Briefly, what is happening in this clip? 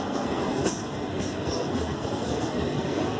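Double-stack container well cars of a Union Pacific intermodal train rolling past close by: a steady rumble of steel wheels on rail, with brief high-pitched wheel squeals now and then.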